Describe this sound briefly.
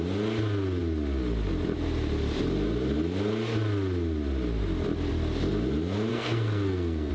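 A Toyota Auris four-cylinder engine is free-revved through an aftermarket valved exhaust with the exhaust valves closed.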